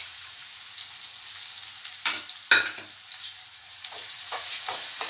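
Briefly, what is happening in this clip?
Chopped onions sizzling in hot oil in a metal kadai, a steady hiss.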